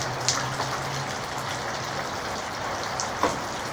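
Steady rain falling, an even hiss, with two louder single drops striking close by, about half a second in and again about three and a half seconds in.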